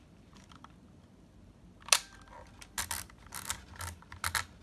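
LOMO Compact LC-A 35mm film camera: a sharp shutter click about two seconds in, then the film-advance thumbwheel ratcheting in about five short thumb strokes as the film is wound on, and another shutter click at the very end.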